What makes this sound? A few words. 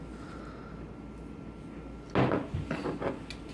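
glass bottle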